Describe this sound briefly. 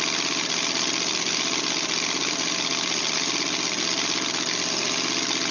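Engine idling steadily.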